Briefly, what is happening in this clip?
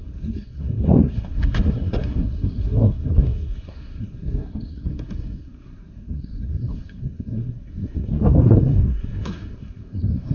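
Wind buffeting an outdoor microphone in irregular gusts of low rumbling, with faint bird chirps.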